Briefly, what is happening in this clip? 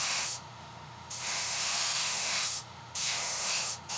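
Airbrush spraying thinned acrylic paint onto crankbait lure bodies in hissing bursts, with short pauses between passes.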